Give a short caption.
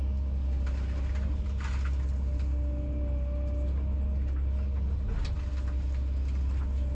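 Kobelco SK210 excavator's diesel engine running steadily at working speed, a deep drone with higher tones that rise and fall as the machine works, and a few scattered knocks and scrapes.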